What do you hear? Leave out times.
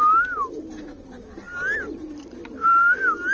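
Rose-ringed parakeet calling.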